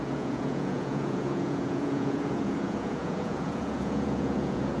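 Electric fan running steadily, an even rush of air with a low motor hum.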